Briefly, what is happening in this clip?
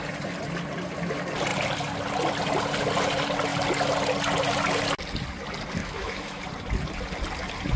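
Water splashing and trickling along the hull of a moving boat, over a thin steady hum.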